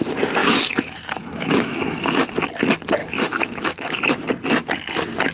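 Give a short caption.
Close-miked eating: crunchy bites and chewing of spicy mala xiang guo stir-fry, including a shrimp. There are many short crunches.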